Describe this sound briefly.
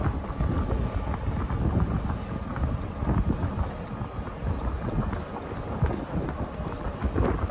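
Golf cart driving along a paved path: a steady low rumble with wind buffeting the microphone and frequent small knocks and rattles.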